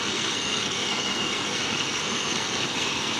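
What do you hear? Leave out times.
Motorised corn sheller running steadily, a constant loud mechanical din with a steady high whine over it.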